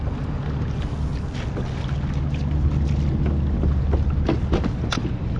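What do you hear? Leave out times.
Fishing kayak's small motor running with a steady low hum over wash and wind noise.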